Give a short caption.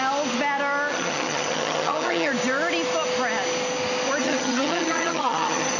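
Hoover Power Scrub Elite upright carpet cleaner running as it is pushed back and forth over carpet, its motor giving a steady whine over an even suction rush.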